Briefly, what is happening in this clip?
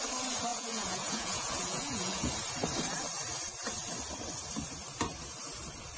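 Pork sizzling in a hot stainless steel pot as soy sauce is ladled in and stirred.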